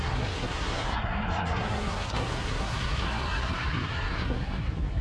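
Off-road vehicle on the move: a loud, steady rush of tyre and wind noise, with wind buffeting the microphone.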